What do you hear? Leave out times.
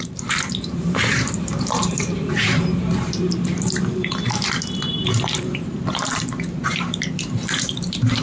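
Hands kneading raw chicken pieces into a thick, wet spice paste on a banana leaf: faint, irregular squelches and sticky smacks.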